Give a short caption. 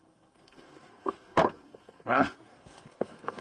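Handling noise of hands rummaging through a hanging jacket's pockets: faint fabric rustling with three sharp knocks.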